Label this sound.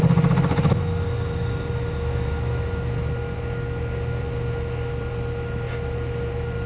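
lathe motor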